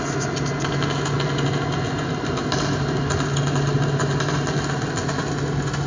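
Tram passing at a distance with a steady low hum, and irregular short crackling clicks over it, the sound of the pantograph sparking on the overhead wire.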